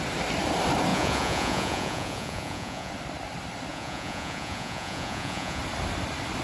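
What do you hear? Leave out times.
Rough sea surf.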